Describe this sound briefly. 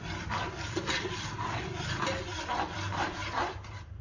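A utensil stirring and scraping food in a cooking pan in quick, irregular strokes.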